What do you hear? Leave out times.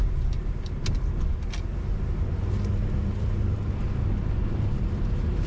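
Car on the move: a steady low engine and road rumble, with a few faint light clicks over it.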